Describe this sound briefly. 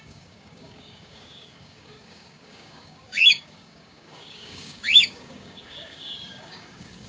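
Cockatiels calling.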